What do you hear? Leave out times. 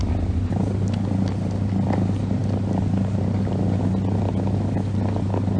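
Domestic cat purring steadily on a lap.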